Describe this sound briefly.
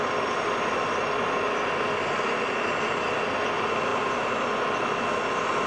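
Tool post grinder's electric motor running steadily with a constant whine, its wheel grinding the hardened jaws of a worn 3-jaw chuck under power feed while the Lodge and Shipley lathe turns the chuck slowly, truing the jaws to cut down run-out.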